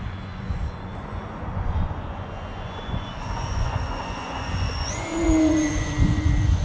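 Multiplex AcroMaster Pro RC aerobatic plane flying overhead: the steady whine of its electric motor and propeller shifts in pitch with the throttle, jumping up sharply about four and a half seconds in, over a low rumble.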